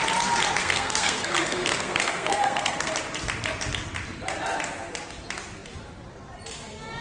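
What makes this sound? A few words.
team voices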